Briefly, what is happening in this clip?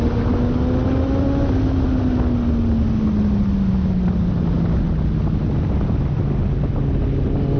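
Yamaha R1 sport motorcycle engine running at speed on track, its note slowly rising as it accelerates and falling as it slows, several times, under heavy wind rush on the helmet camera.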